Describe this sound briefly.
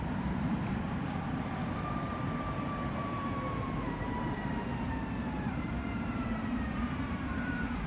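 City street traffic recorded on a phone: a steady rumble of passing vehicles.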